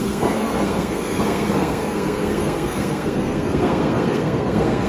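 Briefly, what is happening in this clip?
New York City subway train running into the station along the platform: a steady rumble of wheels on rail, with a few faint clacks over the rail joints.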